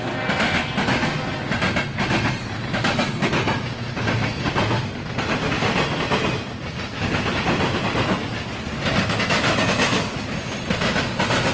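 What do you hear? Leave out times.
Two freight trains passing at close range, a Norfolk Southern double-stack intermodal train and a CSX covered-hopper grain train: a loud, steady rumble and clatter of wheels on rail.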